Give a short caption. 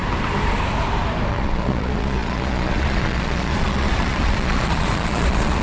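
Bus engine running and road noise heard from inside a moving bus.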